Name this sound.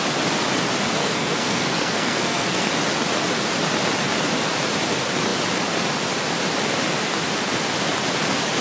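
static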